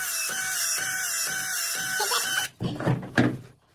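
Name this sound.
PEX expansion tool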